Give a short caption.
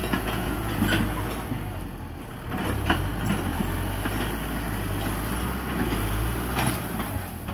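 Kubota M6040SU tractor's four-cylinder diesel engine running under load as it drags a disc plough through dry scrub, its note rising and falling, with scattered sharp cracks and snaps over the engine.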